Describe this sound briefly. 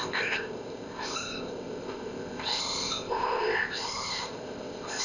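Three-week-old kittens mewing repeatedly.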